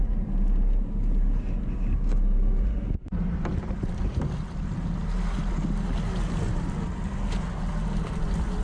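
A small boat's motor running steadily, with wind noise on the microphone. The sound breaks off briefly about three seconds in, then carries on.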